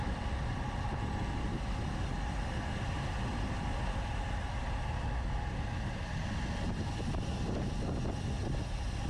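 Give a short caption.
Heavy wind buffeting on the camera microphone of a road bike descending at speed, with a steady faint whine running underneath.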